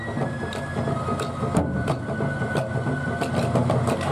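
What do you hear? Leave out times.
JNR DD51 diesel-hydraulic locomotive idling with a steady low engine hum. Over it come scattered sharp knocks from taiko drums and sticks, with a few short high notes.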